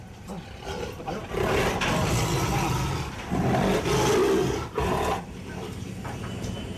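A Sumatran tiger giving two loud, long calls, each well over a second, the first starting about a second in. A steady low hum follows near the end.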